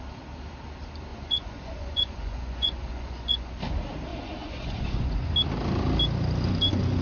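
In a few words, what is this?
truck engine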